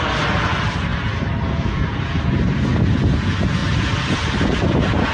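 Carf-Models J-10 radio-controlled model jet in flight: its engine gives a loud, steady rushing noise, with a few short low thumps about two and a half and four and a half seconds in.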